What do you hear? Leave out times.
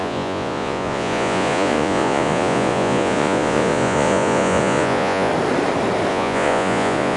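Ocean surf washing onto a sandy beach: a steady rush of breaking waves.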